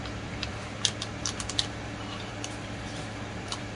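Small, irregular clicks and crinkles of a 5 Surprise toy capsule's plastic and paper packaging being handled and pulled open, over a steady low hum.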